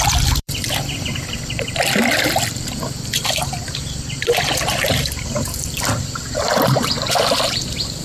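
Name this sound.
water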